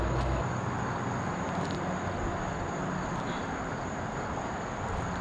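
Crickets trilling steadily, a thin high continuous tone over faint outdoor background noise.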